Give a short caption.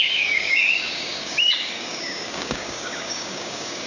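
Rainforest ambience.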